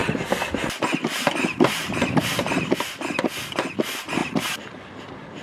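Air pump inflating an inflatable dinghy: a quick, even run of whooshing pump strokes, about three a second, which stops about four and a half seconds in.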